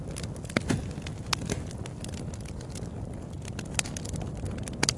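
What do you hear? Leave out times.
Fire crackling: a steady low rumble with irregular sharp crackles and pops.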